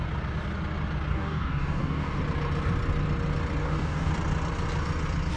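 McCormick X7.621's 6.7-litre six-cylinder diesel engine running steadily.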